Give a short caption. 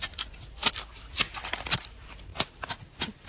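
A knife cutting and peeling the husk sheaths off a fresh bamboo shoot.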